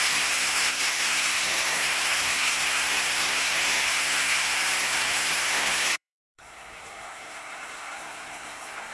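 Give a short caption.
Steady rain falling: a dense, even hiss with no speech.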